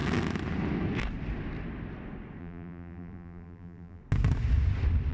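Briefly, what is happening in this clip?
Aerial fireworks going off.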